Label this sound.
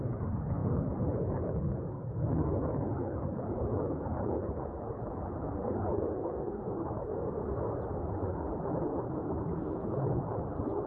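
jet aircraft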